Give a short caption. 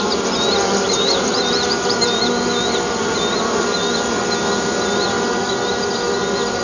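A colony of honeybees buzzing at the hive entrance, a steady hum of many wingbeats from bees stirred up after their hive was jostled.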